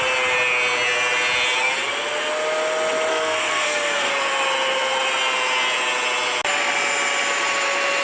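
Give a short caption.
Angle grinder with a cut-off disc cutting through an old steel circular saw blade: a loud, continuous motor whine that wavers slightly in pitch over the hiss of the disc grinding metal. The sound jumps abruptly a few times where takes are spliced together.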